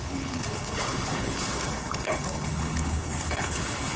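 Kitchen knife cutting food on a ceramic platter, with a few sharp taps of the blade on the plate over a steady hiss.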